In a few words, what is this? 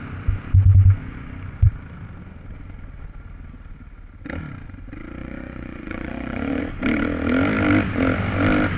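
dirt bike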